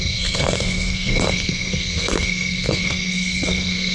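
Steady evening chorus of insects and frogs, a high-pitched drone that holds level throughout, with two faint clicks in the middle.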